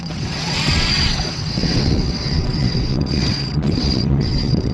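Spinning reel being cranked, a steady mechanical whirr that swells for a moment about half a second in.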